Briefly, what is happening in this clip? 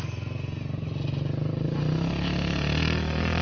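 A quad and a dirt bike lapping a flat track: their engines run steadily.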